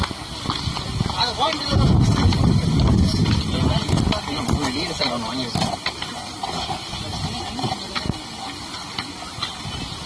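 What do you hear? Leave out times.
Handheld recording of people walking on bare rock.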